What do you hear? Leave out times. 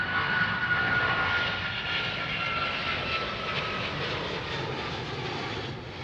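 Boeing 777-200ER's twin jet engines at takeoff power as it climbs out just after liftoff.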